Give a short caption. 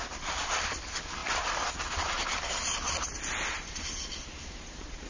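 Canvas rustling and rubbing as a cloth pouch is untied and a carved wooden spoon is pulled out of it.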